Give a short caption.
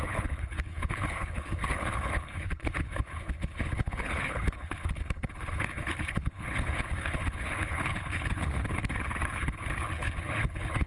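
Skis sliding over snow, with wind buffeting a ski-mounted camera's microphone.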